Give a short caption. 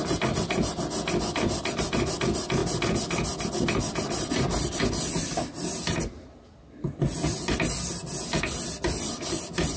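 Quick, repeated strokes of a 3000-grit sharpening stone on a guided-rod jig, scraping along the edge of a clamped Cold Steel Leatherneck tanto knife's D2 steel blade to refine the edge.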